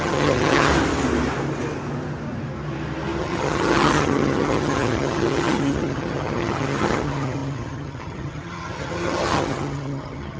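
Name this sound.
race car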